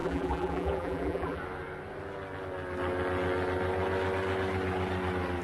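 Paramotor's Vittorazi Moster 185 single-cylinder two-stroke engine and propeller running in flight, easing off for about a second, roughly one and a half seconds in, then picking up again.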